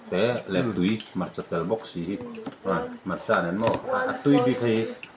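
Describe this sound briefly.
Men talking over a meal.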